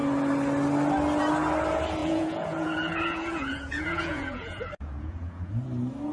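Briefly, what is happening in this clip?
A car engine revving hard while its tyres skid and squeal on the road as the car slides. The revs climb, hold high and dip several times.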